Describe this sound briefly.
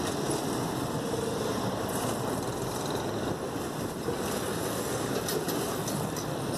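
Diesel locomotive engine running steadily as the locomotive moves slowly along the track.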